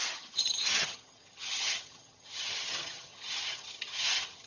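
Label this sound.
hand tool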